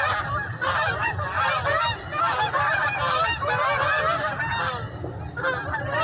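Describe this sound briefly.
A large flock of geese honking in flight overhead, many calls overlapping.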